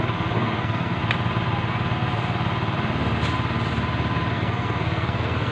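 A small engine running steadily, an even drone that does not change, with a faint click about a second in.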